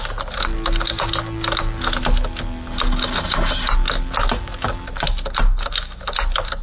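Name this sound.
keyboard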